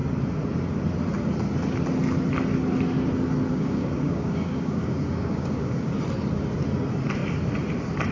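Steady low rumble of open-air stadium ambience, with a few faint ticks scattered through it.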